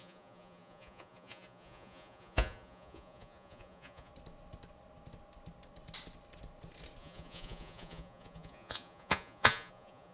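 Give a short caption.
Thin laser-cut plywood model parts clacking sharply as they are set down on a table and pressed together.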